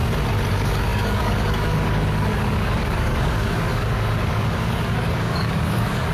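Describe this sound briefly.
Street traffic at close range: motor scooters pulling away and a large box truck's engine running as it turns across, a steady loud mix of engine noise.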